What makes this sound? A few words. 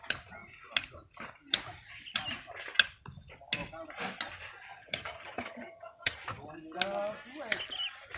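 hammer on stone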